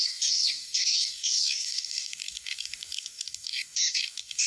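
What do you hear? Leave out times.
Swiftlet lure call: dense, unbroken high-pitched twittering of edible-nest swiftlets, rapid chirps overlapping one another. It is a call track made to draw walet swiftlets into a bird house to roost and nest.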